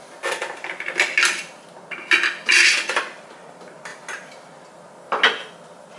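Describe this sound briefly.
A plastic blender wrench knocking and rattling against a clear plastic blender jar as it is fitted over the blade assembly on the jar's underside and turned.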